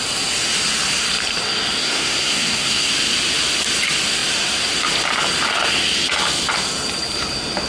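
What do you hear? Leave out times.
Coca-Cola poured from a plastic bottle into a ceramic mug, fizzing with a steady hiss as the foam rises.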